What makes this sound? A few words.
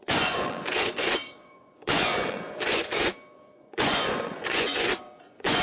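shotgun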